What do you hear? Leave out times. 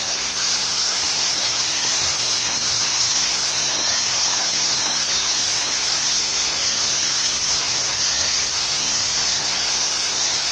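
Heavy rain pouring down steadily on trees and muddy ground, a constant even hiss.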